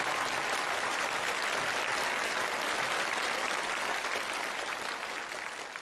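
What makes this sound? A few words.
audience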